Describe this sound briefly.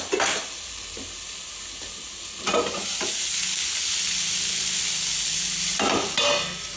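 Vegetables sizzling faintly in a frying pan under a steel lid on a gas stove.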